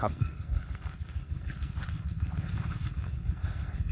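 Footsteps walking through tall grass on a dirt path: soft, irregular rustles and light thuds over a low rumble. A man's voice is heard briefly at the very start.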